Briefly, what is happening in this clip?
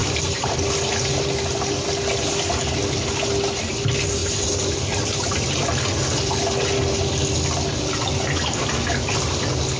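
Tap water running steadily into a stainless steel sink as a whole fish is rinsed under the stream by hand.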